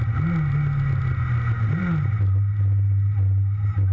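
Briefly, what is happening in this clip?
Motorcycle engine running while riding, its revs rising and falling briefly a couple of times.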